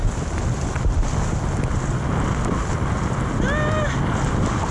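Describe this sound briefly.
Wind buffeting a microphone during a tandem paraglider flight, a steady low rumble.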